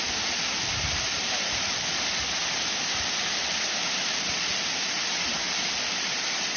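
Steady rushing of a small waterfall and rocky creek, an even hiss of running water with no change in level.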